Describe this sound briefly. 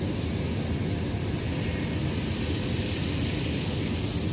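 N-scale model freight train running past on the track.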